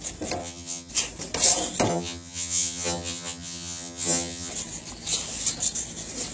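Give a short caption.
A man shadow boxing: his feet shuffle and scuff on the deck and he breathes out sharply with his punches, in irregular short bursts, over a steady low hum.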